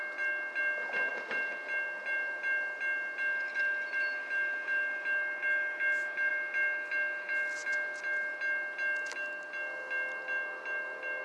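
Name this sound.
crossing bell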